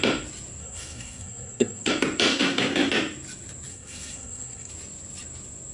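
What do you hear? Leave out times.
A hand hammer strikes the rusted metal housing of a Hitachi G13S1 angle grinder against a steel block, to knock its seized parts loose.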